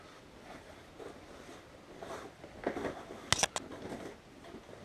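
Camouflage suit fabric rustling as it is handled in a cardboard box. There is a quick cluster of sharp clicks about three and a half seconds in.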